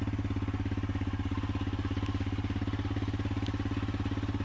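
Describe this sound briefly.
Four-wheeler (ATV) engine running at a steady pace, heard from on the seat.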